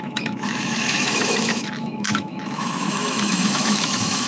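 Loop trimming tool scraping and shaving leather-hard clay from a teapot body turning on a pottery wheel, a steady scraping hiss, with a brief knock a little over two seconds in.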